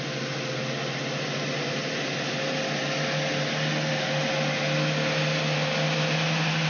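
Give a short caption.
Four-wheel-drive pickup's engine working under load as it climbs a muddy slope.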